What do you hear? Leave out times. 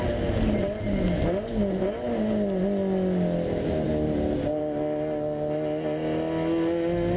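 Toyota 86 race car's 2.0-litre flat-four engine, heard from inside the cockpit under hard acceleration, its pitch climbing through the gears with quick upshifts.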